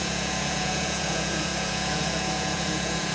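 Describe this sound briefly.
Steady motor drone, unchanging throughout.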